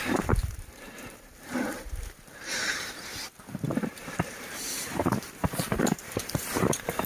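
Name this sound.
footsteps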